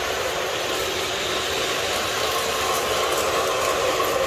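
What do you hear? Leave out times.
Several O-gauge model passenger trains running at once on three-rail track.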